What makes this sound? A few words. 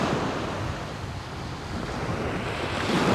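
ocean waves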